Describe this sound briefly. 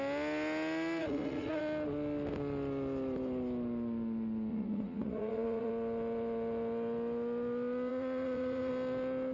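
A 2005 Yamaha R1's inline-four engine pulling hard on track, its pitch climbing and falling as the rider works the throttle and gears.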